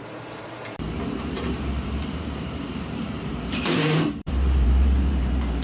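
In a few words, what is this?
cordless drill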